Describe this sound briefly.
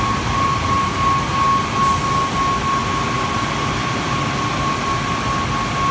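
Kärcher CBC rollover car wash running its drying stage.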